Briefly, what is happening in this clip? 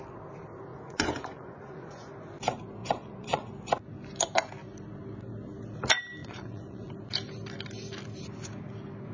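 Kitchen sounds of preparing crabs: scattered sharp clicks and knocks of hard shells and ice against a wooden board and a glass bowl, and liquid poured from a glass bottle into the bowl, over a steady low hum.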